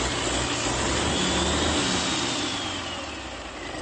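MAN inline-six diesel engine running out of its vehicle on a test stand. A faint high whine rises and falls over the middle, and the engine sound eases off a little about three seconds in.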